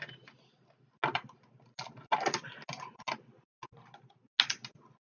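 Cooked crab leg shells being cracked and snapped open by hand: an irregular run of crisp cracks and crackles, with a few louder snaps.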